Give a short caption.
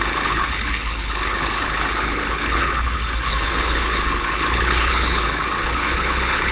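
A go-kart's small petrol engine running hard through a lap, heard from the driver's seat.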